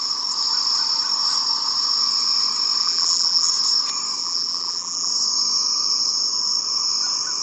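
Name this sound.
insects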